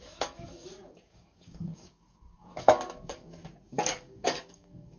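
Metal tin lunchbox being closed and handled: several sharp knocks and clanks, the loudest about two and a half seconds in.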